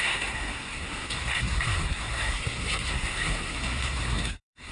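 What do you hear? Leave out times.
Wind on the microphone and water rushing past the hull of a sailing catamaran under way, a steady rushing noise.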